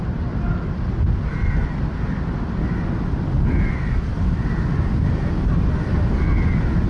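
Bird calls, short and repeated about once a second, over a steady low rumbling noise.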